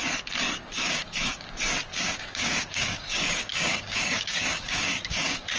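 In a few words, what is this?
spray can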